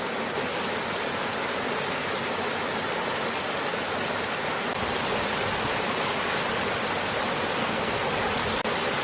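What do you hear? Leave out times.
Mountain stream rushing over a small cascade, a steady rush of water with a few faint knocks.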